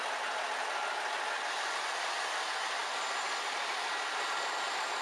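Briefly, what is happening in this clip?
Diesel train running close by: a steady mechanical engine and rail noise.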